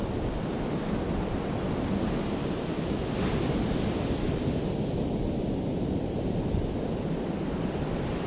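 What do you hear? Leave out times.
Atlantic Ocean surf breaking on a sandy beach.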